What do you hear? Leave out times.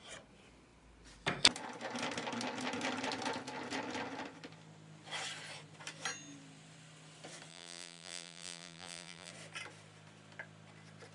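Wood rubbing and scraping against wood.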